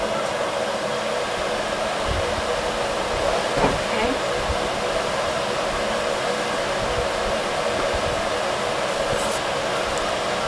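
A steady whooshing hum like a running fan or blower, with a light knock about four seconds in.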